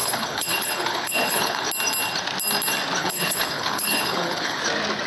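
Model railway grade-crossing pulse bell ringing in even single strikes, about one and a half a second, set off by the passing G gauge train's magnet tripping a reed switch. It falls silent about three and a half seconds in, over steady background noise.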